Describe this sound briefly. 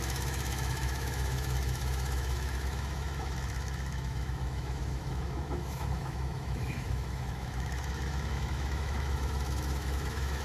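Caterpillar hydraulic excavator's diesel engine running steadily as it digs and swings.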